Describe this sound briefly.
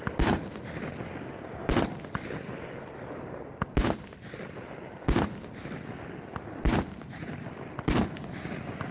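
A 25-shot 200 g consumer firework cake firing its shots one after another.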